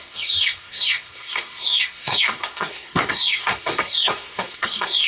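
Young chicks peeping without a break: a chorus of short, high-pitched calls, each falling in pitch, several a second.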